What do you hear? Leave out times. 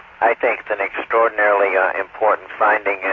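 Speech only: a man talking continuously, heard through a narrow-band radio link.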